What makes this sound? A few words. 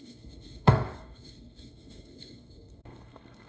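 kitchen utensils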